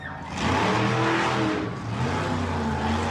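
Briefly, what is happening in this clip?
Monster truck engine revving hard in repeated bursts, its pitch climbing and dropping as the throttle opens and closes.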